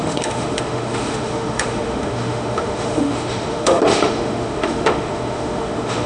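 Light clicks and rustles of a steel tape measure and a marker pen being handled against a masking-taped panel, the loudest a short clattering cluster about three and a half seconds in, over a steady faint hum.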